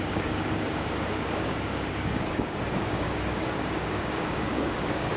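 A boat's engine running steadily: a constant low hum under an even rushing noise.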